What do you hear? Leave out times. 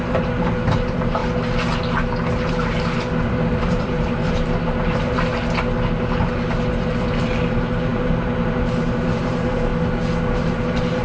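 Microwave oven running with a steady hum, while dishes are scrubbed with a sponge in soapy water in a kitchen sink.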